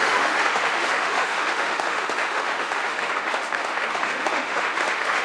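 Audience applauding: many hands clapping together, the applause slowly easing off.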